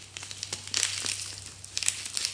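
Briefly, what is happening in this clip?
Fingers rustling and crackling through loose polystyrene foam beads and plastic slime toppings in a glass tray, in irregular bursts, over a faint low hum.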